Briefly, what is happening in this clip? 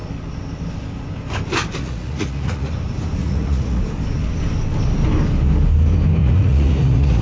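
Cabin sound of a Hino S'elega HD highway coach.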